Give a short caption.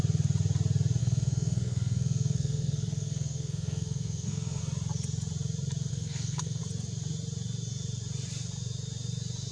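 Low, steady motor hum, slowly fading away, with a faint steady high hiss and a few scattered sharp clicks.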